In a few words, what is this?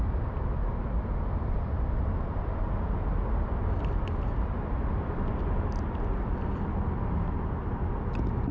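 boat motor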